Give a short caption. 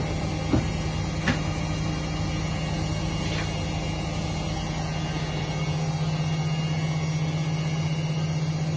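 Front-loading washing machines running with a steady motor hum.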